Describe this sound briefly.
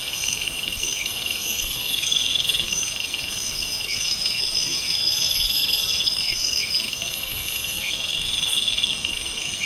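Night insects chirping in a high, evenly repeating rhythm.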